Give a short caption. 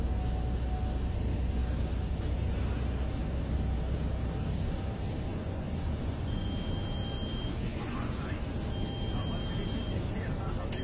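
Coach's diesel engine and road noise heard from inside the cab while driving, a steady low rumble.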